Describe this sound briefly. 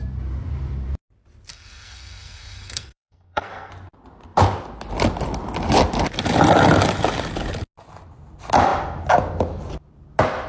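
A run of kitchen handling sounds: sharp taps and knocks of containers and lids being set down and closed, with several longer stretches of rustling plastic bags and frozen vegetables rattling as bags of frozen green beans and peas are opened and emptied into plastic storage tubs.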